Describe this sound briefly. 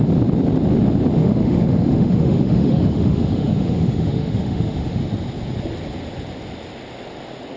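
Bass boat running at speed.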